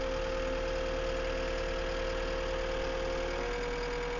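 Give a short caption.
Cat 265 compact track loader's diesel engine running steadily.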